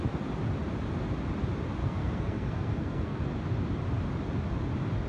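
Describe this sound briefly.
Heavy surf breaking along the shore, a steady wash of noise, with wind buffeting the microphone.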